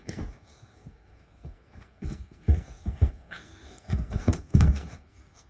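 Boxer puppy and adult boxer play-wrestling: scuffling and soft bumps of bodies and paws on a padded dog bed, in irregular bursts that are loudest about four to five seconds in.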